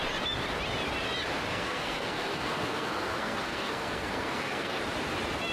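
Steady wash of sea surf, with a few faint, high kittiwake calls in the first second and a half and again just before the end.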